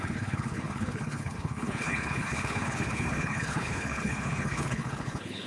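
Motorcycle engine running at low speed, a steady rapid firing beat. A thin whine joins about one and a half seconds in, and the engine sound changes abruptly shortly before the end.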